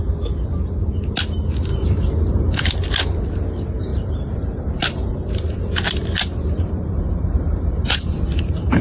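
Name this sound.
air gun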